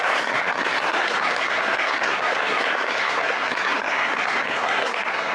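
An audience applauding, many hands clapping together without a break.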